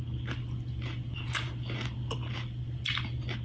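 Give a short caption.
Mouthful of raw kohlrabi being chewed.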